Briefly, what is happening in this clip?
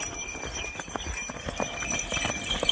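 A pair of yoked bullocks trotting on a dirt track, dragging a weighted sledge: hooves clopping and running feet.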